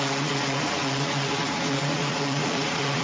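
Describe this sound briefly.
E-2D Hawkeye's two turboprop engines running at steady power, its propellers giving a constant droning hum, as the aircraft waits for a catapult launch.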